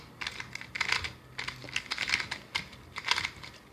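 Plastic magnetic 2x2 speedcube being turned fast by hand: irregular runs of quick clacking clicks as the layers snap round, with brief pauses between runs. The cube is only lightly lubricated and its turning is a little dry.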